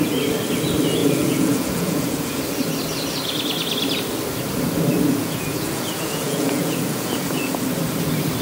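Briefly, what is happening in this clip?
Insect wings buzzing in a steady hum that wavers in strength as the insects move about the flowers, with clusters of short high chirps now and then.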